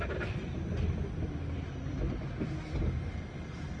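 R68 subway car heard from inside, running slowly along a station platform as it comes to a stop: a steady rumble of wheels on the rails with some clicking, and a brief whine about two to three seconds in.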